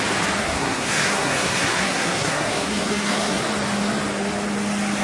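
Surf washing on a sandy beach, with a steady low engine drone over it that steps up a little in pitch about three seconds in.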